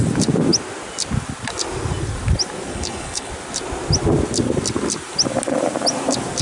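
Male European stonechat giving its hweet-tack call: sharp, stone-like tack notes about two or three a second, with a short, thin, rising whistle every second or so. This is the species' typical alarm call. A low, irregular rumble runs underneath.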